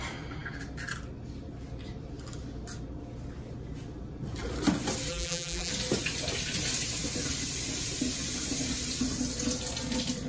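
Kitchen faucet running into a stainless steel sink as hands are rinsed under the stream. The water comes on with a click about four and a half seconds in, runs steadily, and is shut off near the end; before that there are only faint handling sounds.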